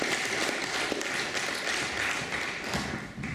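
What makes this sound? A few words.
applause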